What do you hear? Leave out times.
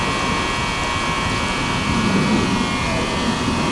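Muffled hoofbeats of a Welsh pony cantering on the soft sand footing of an indoor arena, under a steady hiss and a faint steady hum.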